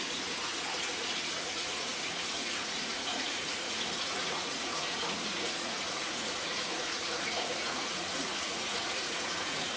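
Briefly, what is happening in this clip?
Water running from a tap into a corner spa bath as it fills, a steady rushing splash.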